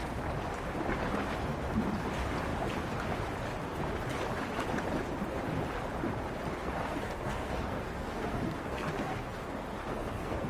Summer in Kimolos at a very famous beach with rocks. The recording is the stereo version of a DMS recording.